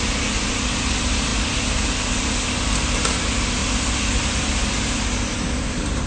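Steady hiss and low hum of a wire cut-strip-tinning machine running, with one sharp click about three seconds in.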